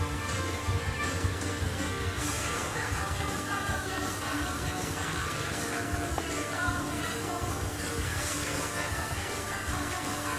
Zakopane, Krupówki, Dworzec Tatrzański, odgłosy Baru